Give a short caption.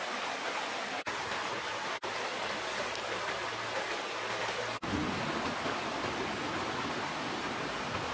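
Steady rush of flowing stream water over a rocky bed, with a few soft knocks and rustles of handling.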